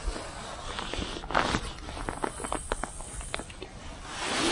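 Spinning rod and reel being cast and wound: a run of light, irregular clicks in the middle, with a swell of wind hiss on the microphone about one and a half seconds in and again near the end.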